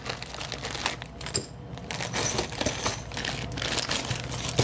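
Clear plastic bags of screws and small metal parts being handled and opened, the plastic crinkling with small metal clinks from the parts inside.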